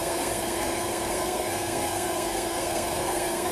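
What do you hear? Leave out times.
Air compressor running with a steady hum, feeding a gravity-feed paint spray gun that hisses as it sprays.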